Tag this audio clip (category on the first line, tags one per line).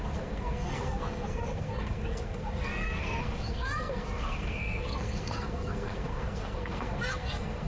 Soundscapes > Nature
birds
kids
park
playground